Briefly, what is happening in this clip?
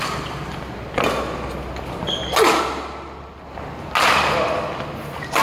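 Badminton rally in a large hall.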